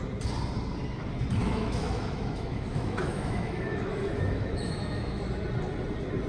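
Wallyball play in an enclosed racquetball court: several sharp hits of the ball echoing off the walls over a steady low rumble of the court.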